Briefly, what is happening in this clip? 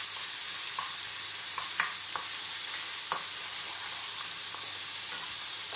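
Onions and garlic sautéing in oil in a frying pan: a steady sizzle, with a wooden spatula stirring and clicking against the pan now and then.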